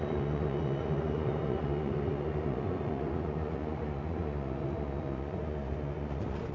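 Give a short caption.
Kenworth W900L semi truck's diesel engine pulling steadily under load up a hard climb, a low, even drone.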